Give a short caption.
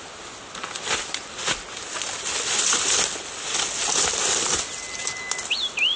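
Leafy branches and bamboo rustling as a long-handled pole sickle is worked among them to hook and cut young spring tree shoots.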